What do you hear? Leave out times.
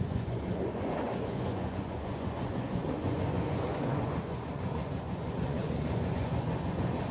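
Two passenger trains passing at speed on adjacent tracks, heard from the open door of a moving train.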